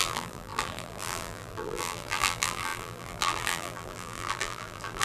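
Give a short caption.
Bengal kittens at play: scattered light taps, clicks and scuffles of paws and claws on a hard tile floor and against toys.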